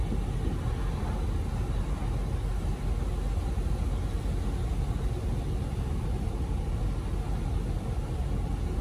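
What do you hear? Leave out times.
Steady in-cab drone of a Freightliner Cascadia semi truck cruising at highway speed: engine and tyre-on-road noise, heavy in the low end, with no changes in pace.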